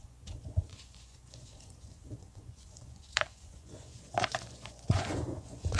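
Pressed blocks of powder being squeezed and crumbled by hand into loose powder: soft crunches and crackles with dull thuds, sparse at first and coming thicker and louder in the second half.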